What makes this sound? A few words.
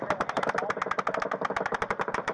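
gunfire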